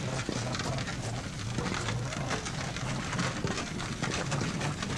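Irregular crunching and rattling of a wooden cart carrying a sculpture as it is pushed on foot across gravel, with many small clicks and crackles.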